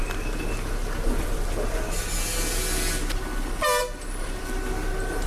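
Bus engine running inside the cabin as the bus pulls out, with a burst of hiss about one and a half seconds in and one short horn toot about three and a half seconds in.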